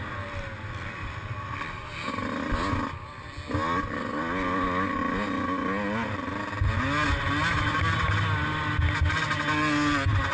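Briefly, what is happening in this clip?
Yamaha YZ125 125cc two-stroke single-cylinder engine being ridden hard on a motocross track, its pitch climbing and falling again and again as the rider opens and closes the throttle, with a heavy uneven low rumble and knocks underneath.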